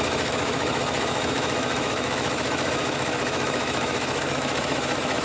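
Electric sewing machine stitching steadily at speed, its needle strokes running together into one continuous, even mechanical whir as it sews a seam through layered fabric and batting.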